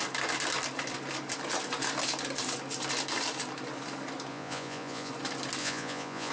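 A bag of pita chips crinkling and crackling as it is pulled open by hand. The crackles come thickest in the first half and thin to lighter handling rustles later.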